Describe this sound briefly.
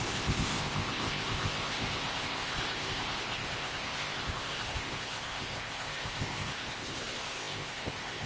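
Steady heavy rain, an even hiss, mixed with traffic on wet roads.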